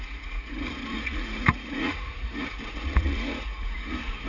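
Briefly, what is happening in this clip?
A KTM 200 XC-W two-stroke dirt bike engine, revving up and down unevenly as it is ridden slowly along a slick, muddy trail, with a few sharp knocks along the way.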